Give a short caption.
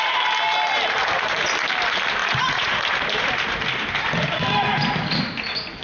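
Girls' basketball game in an echoing school gym: the ball bouncing on the wooden floor, with players and spectators calling out.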